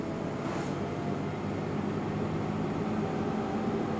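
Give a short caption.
Engine and road noise of a moving delivery vehicle heard from inside the cab.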